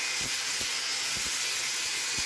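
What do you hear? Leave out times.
Angle grinder with an 80-grit sanding disc running under load, grinding the gel coat and surface defects off a thick fiberglass sheet.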